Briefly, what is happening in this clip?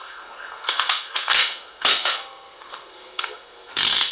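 X-Shot toy foam-dart shotgun being cocked and fired: a string of about half a dozen sharp plastic snaps and clacks.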